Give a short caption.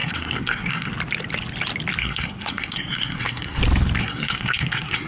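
Small recirculating fountain birdbath trickling and dripping steadily over its stone into the basin.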